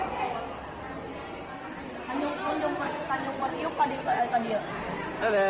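Indistinct chatter of several people talking in a large, echoing tiled hall, with one voice rising louder near the end.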